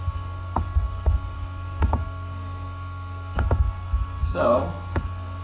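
Steady electrical mains hum on the narration track, broken by about five sharp clicks of a computer mouse as a line is drawn on the video. A brief murmur of voice comes near the end.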